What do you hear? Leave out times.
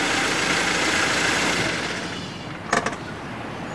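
A car driving along the street.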